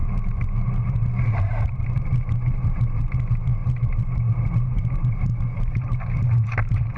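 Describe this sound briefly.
Steady rolling rumble and low hum of a Scott dual-suspension bike riding fast along a concrete footpath, picked up by a camera mounted on the back of the bike, with frequent small clicks and knocks from bumps and joints in the path.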